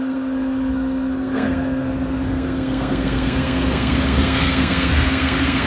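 Disco turntable amusement ride running: a steady hum from its drive machinery, with a low rumble and a rushing noise building from about half a second in as the platform turns.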